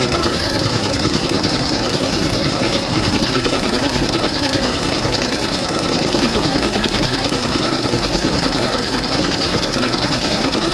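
Embroidery machine stitching an outline through batting and stabiliser in its hoop to tack the batting down, a steady run of rapid needle strokes.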